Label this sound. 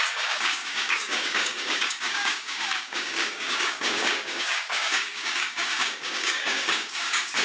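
drums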